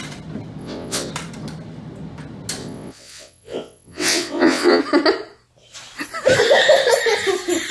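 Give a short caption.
A few sharp clicks over a low hum.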